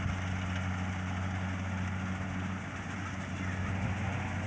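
Diesel engine of a Kubota DC-70 combine harvester running steadily while harvesting rice: an even, low drone.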